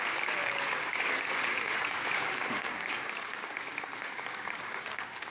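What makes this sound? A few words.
crowd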